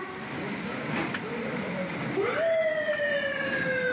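A vehicle siren wailing. Its slowly falling tone fades out just after the start; about two and a half seconds in it sweeps quickly up and begins falling slowly again. There is a low hum of road noise from a moving car underneath.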